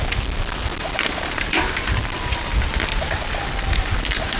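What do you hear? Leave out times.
Mountain bike being walked, remounted and ridden off over rocky ground: scattered sharp clicks and knocks from the bike.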